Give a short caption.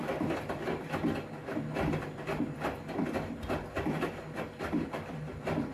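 Front-loading washing machine in its wash cycle: wet towels tumbling and sloshing in the drum with repeated soft thuds over a steady motor hum.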